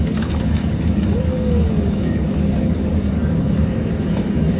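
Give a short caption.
Steady low hum of a supermarket's open refrigerated display cabinets, with a few brief crackles of a plastic meat tray being picked up and handled.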